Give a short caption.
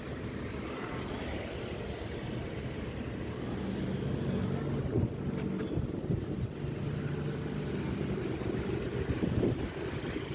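Street traffic below, mostly motorbikes, as a steady rumbling background.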